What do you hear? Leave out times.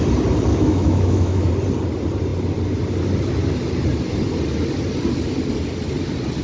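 Diesel locomotive hauling a passenger train into the station.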